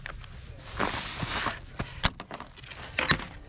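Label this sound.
skis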